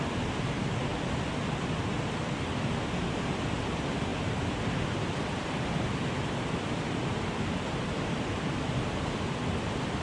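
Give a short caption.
Steady rush of turbulent white water pouring out below a concrete dam spillway.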